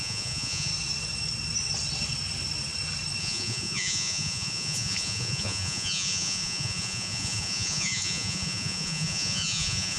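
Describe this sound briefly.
A steady high-pitched insect drone, such as crickets or cicadas.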